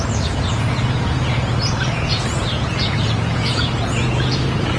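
Small birds chirping: many short, high chirps that fall in pitch, several a second, over a steady low rumble.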